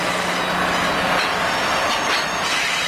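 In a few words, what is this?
train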